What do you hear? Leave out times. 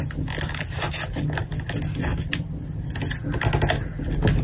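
A sheet of notebook paper being folded and creased by hand: irregular soft crinkles, rubs and small taps.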